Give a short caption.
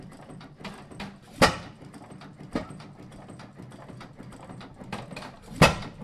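1910 International Harvester Famous 8 hp single-cylinder hit-and-miss engine running.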